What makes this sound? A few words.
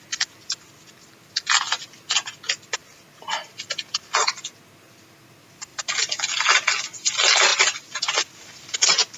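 card pack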